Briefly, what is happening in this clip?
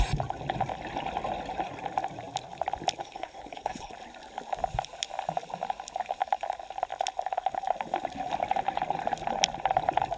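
Underwater sound heard through a camera's waterproof housing: a steady, muffled rush of water with scattered crackling clicks.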